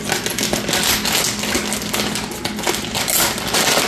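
Plastic food packaging crinkling and rustling as a pack of pepperoni is handled, growing louder about three seconds in.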